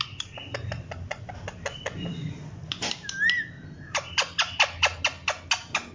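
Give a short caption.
Indian ringneck parakeet in a wire cage.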